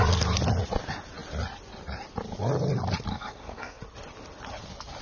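Two dogs at rough play, with a low growl at the start and another about two and a half seconds in.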